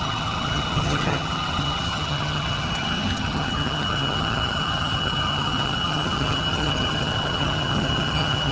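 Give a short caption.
R32 subway train running through the station and into the tunnel, heard from inside the front car.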